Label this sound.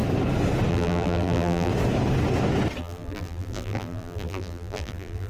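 subway train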